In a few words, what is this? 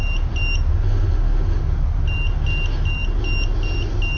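EMF meter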